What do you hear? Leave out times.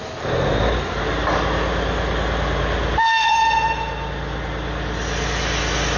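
Trenitalia regional train arriving slowly at a platform over a steady low rumble.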